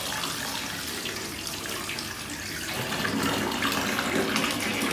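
Bathtub tap running steadily into the tub, with small splashes as a toddler plays in the water.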